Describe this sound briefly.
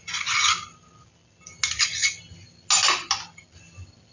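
A steel knife scraping around the inside of a small steel bowl to loosen a steamed idli, in several short strokes with light metal-on-metal clicks.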